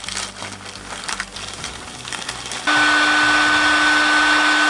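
Plastic bag crinkling as a new trimmer carburetor is unwrapped, then an electric heat gun switches on about three seconds in. It runs steadily with a fan whine for about two seconds and cuts off sharply.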